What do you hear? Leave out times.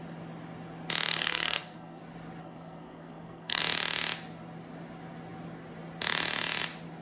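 Sciton erbium laser scanner handpiece firing pass after pass during ProFractional / MicroLaserPeel skin resurfacing.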